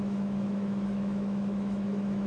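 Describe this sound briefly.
Steady low-pitched hum over a faint hiss of room noise.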